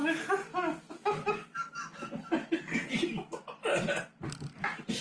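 Men laughing hard, in short repeated bursts of voiced laughter.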